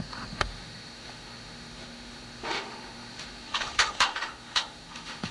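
A few sharp clicks and knocks, clustered about three and a half to four and a half seconds in, over a steady high whine.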